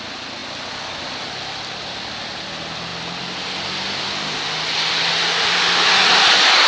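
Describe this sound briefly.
Heavy rain pouring down on a wet street, a steady hiss, while cars drive through the water on the road.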